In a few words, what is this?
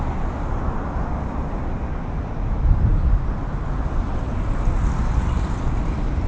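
road traffic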